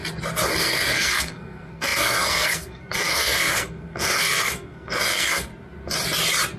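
Kitchen knife blade slicing through a sheet of printed catalogue paper in about six strokes, each a short hissing slice under a second long. This is a paper-slicing test of the knife's freshly sharpened edge.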